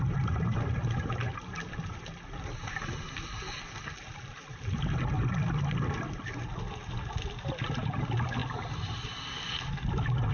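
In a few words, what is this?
scuba bubbles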